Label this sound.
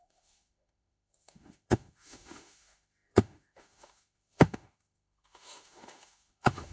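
hoe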